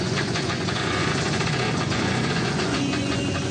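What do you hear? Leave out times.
Small motorcycle engine running as it passes along a bazaar lane, with busy street clatter around it.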